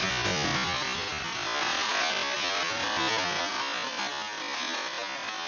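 Wind rushing across the microphone, a steady hiss with a brief louder swell about three seconds in.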